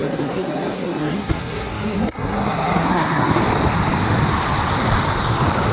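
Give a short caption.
Steady rushing of a fast mountain river.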